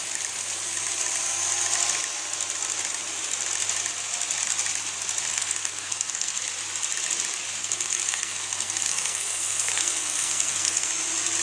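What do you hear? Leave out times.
N-gauge model trains running over a plastic truss bridge on the layout.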